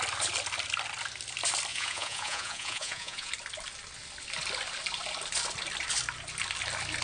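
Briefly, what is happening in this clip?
Water running from a pipe into a metal basin while red beans are rinsed and stirred by hand, with irregular small splashes throughout.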